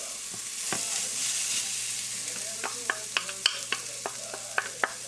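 Grated jicama sizzling in a hot frying pan with garlic and dried shrimp, a steady hiss, joined from about halfway by a run of light clicks and knocks from the bowl and wooden spatula against the pan.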